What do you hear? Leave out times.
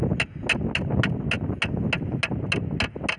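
A hammer tapping the back of a knife blade to cut through a thin tin-can sheet laid on rock.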